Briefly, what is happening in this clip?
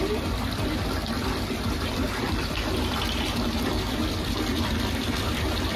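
Bathtub tap running, a steady gush of water filling the tub.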